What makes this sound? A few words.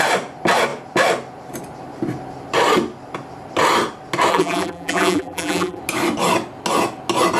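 angle grinder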